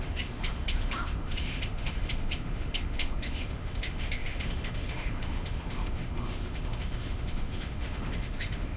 羅東林業文化園區, Luodong Township - Birdsong
Beside railroad tracks, Birdsong sound
Yilan County, Taiwan, 28 July 2014, 09:38